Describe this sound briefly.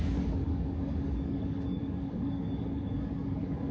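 Bombardier Innovia ART 200 light-metro train running: a steady hum over rumbling wheel-on-rail noise.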